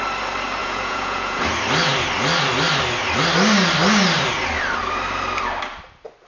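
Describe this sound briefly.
2013 Yamaha FZ8's inline-four engine idling steadily.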